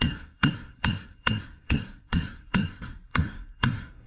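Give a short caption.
Hammer driving a broken, over-torqued wheel stud out of a 2009 Chevy Impala's hub.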